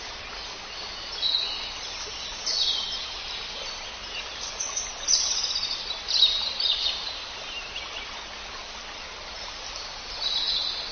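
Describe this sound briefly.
Birds chirping: many short, high chirps, several of them falling in pitch, scattered over a steady hiss.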